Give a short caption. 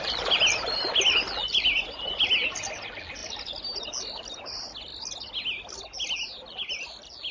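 Birdsong.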